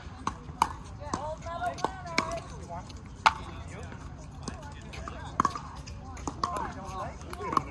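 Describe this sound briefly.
Pickleball paddles hitting a plastic ball in a doubles rally.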